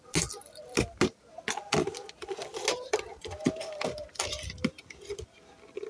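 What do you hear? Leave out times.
A Hot Wheels cardboard box being handled: scattered sharp taps and knocks.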